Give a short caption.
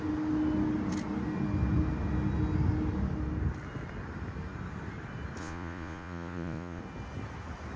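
Ships' horns sounding in salute over a steady low rumble and wind.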